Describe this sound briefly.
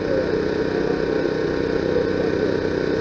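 Steady mechanical hum of an engine running without let-up, with faint voices in the background.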